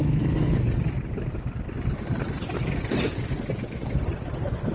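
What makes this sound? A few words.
vehicle engine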